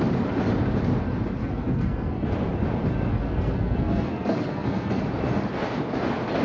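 Freight train of autorack cars rolling past close by: a steady rumble of steel wheels on rail, with irregular clacks as the wheels cross rail joints.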